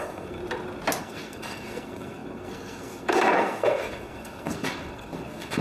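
Scattered clicks and knocks of a screwdriver and small parts being handled and set down, with a louder clatter about three seconds in.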